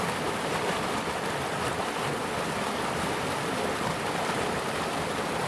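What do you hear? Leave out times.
Mountain stream pouring over a low rock ledge into a foaming pool: a steady rush of water.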